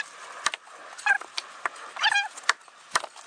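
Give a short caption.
Splitting axe striking oak rounds on a chopping block: irregular sharp knocks and cracks as the logs split, with split pieces clattering onto the pile.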